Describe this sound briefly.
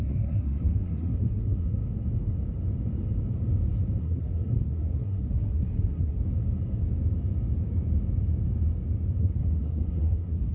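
Airbus A320 engines heard from the cabin over the wing, spooling up for takeoff.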